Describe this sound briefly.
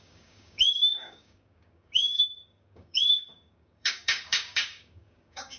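African grey parrot calls: quick runs of short rising whistles, a few long falling whistles, rapid rattling calls, and lower squawks.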